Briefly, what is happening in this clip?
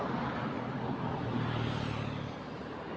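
A car passing on the road.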